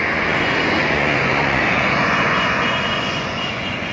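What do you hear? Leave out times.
Highway traffic going by.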